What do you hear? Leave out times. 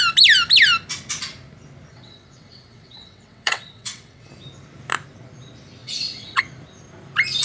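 Male Javan myna calling in a loose, varied run.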